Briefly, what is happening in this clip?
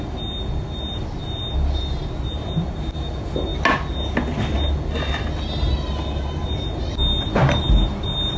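Wooden spoon stirring an oat batter in a glass bowl, with scattered sharp knocks and clicks of the spoon and bowl against glass and the counter.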